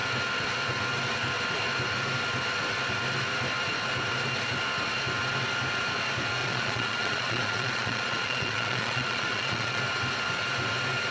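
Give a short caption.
CNC milling machine spindle running at about 3,000 RPM.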